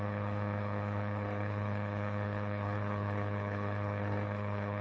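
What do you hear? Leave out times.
Onboard sound of a model biplane's engine running steadily at high power while towing a glider.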